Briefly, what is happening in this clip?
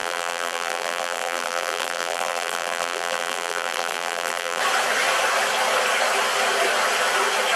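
Running stream water, a steady rushing and babbling.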